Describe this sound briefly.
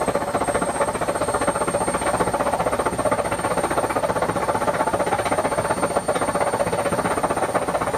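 Whirlpool front-loading washing machine spinning: a loud drum rumble with a high motor whine.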